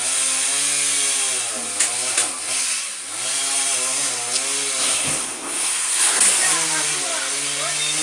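Chainsaw running under load, its engine pitch repeatedly sagging and picking back up as it bites into the wood, with a few sharp knocks, the loudest about six and a half seconds in.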